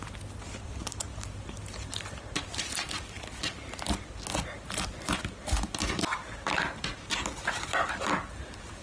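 Slime being stretched and squished by hand, making a run of short crackling pops that grow denser and louder from about two and a half seconds in, with the loudest pops near the end.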